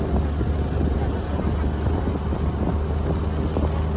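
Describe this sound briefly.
Motor vehicle engine running steadily: a constant low drone with a steady hum, mixed with road or wind noise.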